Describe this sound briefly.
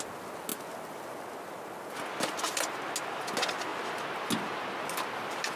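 Sharp clicks and clinks of a metal utensil and a frying pan on a small wood stove, over a steady hiss.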